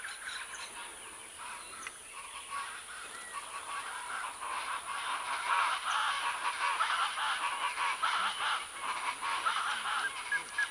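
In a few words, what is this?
birds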